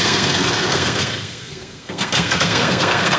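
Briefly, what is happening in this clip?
Old Jeep's carburetted petrol engine being started after years unused, fed petrol straight into the carburettor because its diaphragm fuel pump delivers too little.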